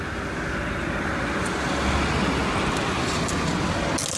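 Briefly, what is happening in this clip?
Small metal parts and hand tools clinking and clicking against the lifting hook's clutch mechanism and an aluminium tool case during hand assembly: scattered sharp clinks.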